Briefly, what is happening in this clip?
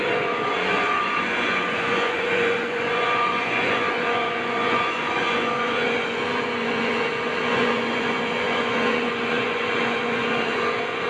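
Ice-plant reciprocating refrigeration compressors running steadily in the machine room: a loud, even mechanical din with several steady whining tones over it.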